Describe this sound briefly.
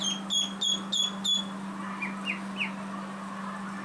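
Ducklings peeping.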